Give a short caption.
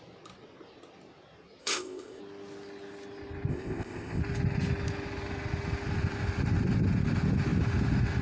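A few light clicks.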